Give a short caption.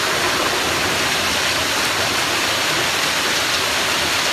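Waterfall pouring into a rock pool: a loud, steady rush of falling and splashing water.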